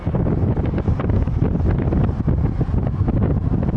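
Wind buffeting the microphone inside a moving car, over a steady low road rumble.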